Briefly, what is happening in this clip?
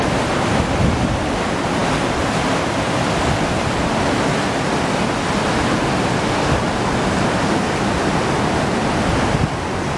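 River rapids running high, white water churning over rocks in a steady loud rush.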